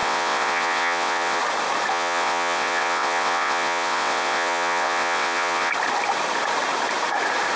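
Choppy water lapping and splashing against a floating freediving buoy, a steady rush with scattered small splashes and knocks as a wet rope is hauled in by hand and stuffed into the float.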